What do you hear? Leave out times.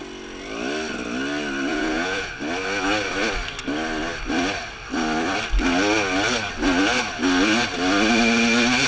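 Dirt bike engine revving up and down over and over as the throttle is worked and the gears change, with short knocks and rattles from the bike over rough ground.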